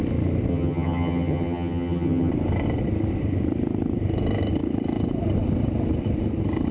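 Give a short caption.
Dirt bike engine running under way, heard from on the bike itself.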